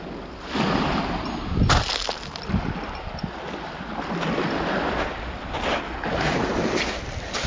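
Small waves washing in and drawing back over a pebble shore, coming in several swells a second or two long, one louder surge about two seconds in.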